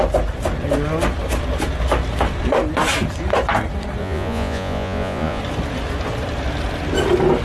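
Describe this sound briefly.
Knife chopping vegetables on a cutting board.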